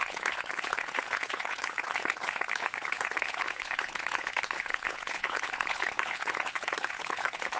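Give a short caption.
An audience applauding, a dense crackle of many hands clapping that keeps up without a break.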